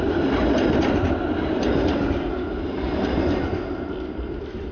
Sound effects > Vehicles
Tram00042791TramPassing
city, field-recording, tram, tramway, transportation, vehicle, winter